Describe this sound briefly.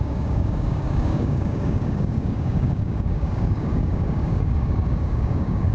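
2014 Honda CBR500 motorcycle engine pulling away from a stop.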